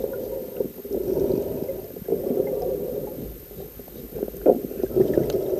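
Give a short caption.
Muffled underwater noise through a camera's waterproof housing: irregular water rustling and gurgling with a few soft knocks as the diver moves along the bottom.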